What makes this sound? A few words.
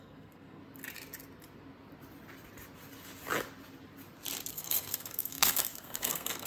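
plastic bag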